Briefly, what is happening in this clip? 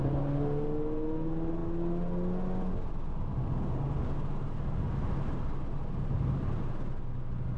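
Turbocharged 2.0-litre four-cylinder engine of a heavily tuned Mk7 Golf GTI, accelerating hard: its pitch climbs in several pulls through the gears, with a short sharp crack at three of the changes.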